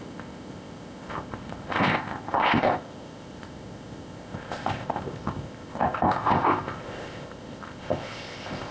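Scattered knocks, scrapes and rattles of small objects being bumped as a Nile monitor lizard clambers over clutter on a desk. There are two busier flurries, about two and six seconds in.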